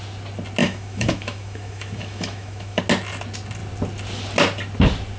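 A pen cap prodding at the recessed memory-door release button above the power port on the back of an iMac with Retina 5K: a handful of light, irregular clicks and taps, with a heavier low knock near the end, over a low steady hum.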